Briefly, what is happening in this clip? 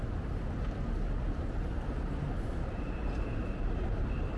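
Steady city street traffic noise from passing vehicles, mostly low-pitched.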